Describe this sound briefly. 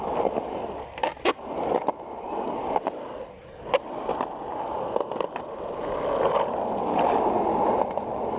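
Skateboard wheels rolling on smooth concrete, a steady rushing rumble.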